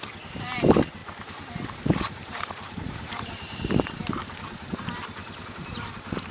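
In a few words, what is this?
engine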